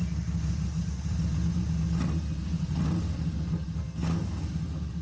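2015 Yamaha Bolt's 942 cc air-cooled V-twin idling steadily in neutral, freshly started.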